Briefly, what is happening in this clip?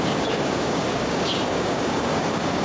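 Sparrows and finches chirping around backyard seed feeders: short high chirps scattered throughout over a steady outdoor hiss.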